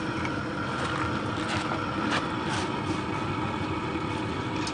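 Steady roar of a propane burner firing a raku kiln, with a few sharp metallic clanks as tongs and metal reduction cans are handled.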